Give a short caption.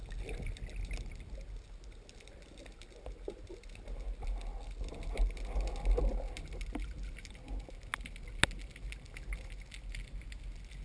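Underwater ambience as picked up through a camera housing: a muffled low rumble of water moving past the housing that swells and fades, with scattered faint sharp clicks.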